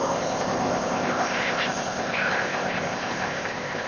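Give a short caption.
A torch working on a steel knife pommel, giving a steady hissing rush.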